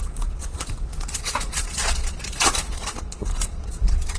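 A foil wrapper on a Prizm basketball card pack being torn open and crinkled by hand, in a run of short crackles. A duller low thump about four seconds in is the loudest moment.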